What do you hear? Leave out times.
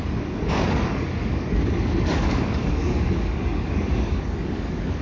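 Empty autorack freight cars rolling over a steel girder railway bridge overhead: a steady low rumble.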